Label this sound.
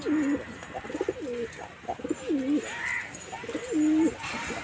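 pigeon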